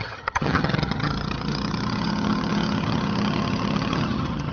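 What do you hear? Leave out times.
Stihl KM 90 R kombi engine being cold-started: the starter rope is pulled a couple of times.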